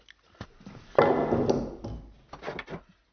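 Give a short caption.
Irregular wooden knocks and clatter as short logs are handled on a workbench and boards are shifted in a lumber rack.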